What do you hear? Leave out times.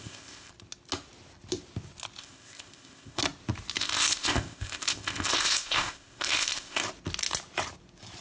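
Hands pressing, poking and stretching slime: a run of sharp sticky pops and clicks.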